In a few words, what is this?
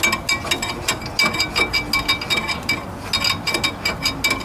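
ratchet wrench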